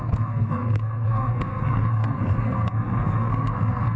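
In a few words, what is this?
wind noise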